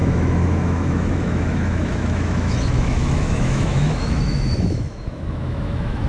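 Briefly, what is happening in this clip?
A four-wheel-drive's engine working over a rough off-road track.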